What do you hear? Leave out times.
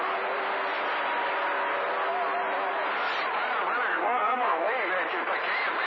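CB radio receiving skip on channel 28: several distant stations' voices come through the receiver's speaker at once, overlapping and hard to make out, with steady whistling tones running under them.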